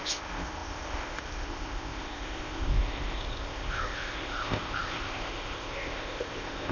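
A crow cawing, three short caws about halfway through, over a steady outdoor background hiss.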